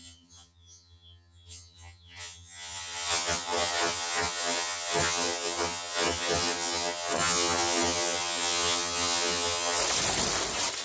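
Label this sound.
dry leaves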